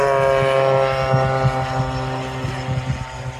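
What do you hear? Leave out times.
Fan whine of a Freewing F-18 radio-control electric ducted-fan jet flying past.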